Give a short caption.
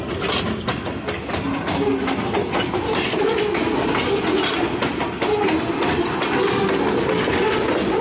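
Freight train of covered hopper cars rolling past close by: a steady rumble of steel wheels on rail, with repeated sharp clacks as the wheels cross rail joints.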